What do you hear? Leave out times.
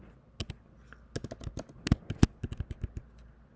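Typing on a computer keyboard as a username and password are entered: irregular key clicks, a few louder than the rest.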